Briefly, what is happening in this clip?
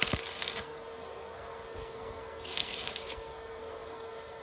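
Stick (arc) welder laying short tack welds on a metal-pipe frame.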